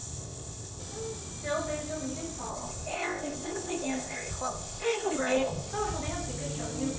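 A woman speaking, with a short pause at the start, over a steady high background hiss.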